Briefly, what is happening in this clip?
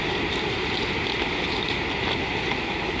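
Steady outdoor bush ambience: an even hiss with a steady higher-pitched band over it, and scattered light ticks at irregular intervals.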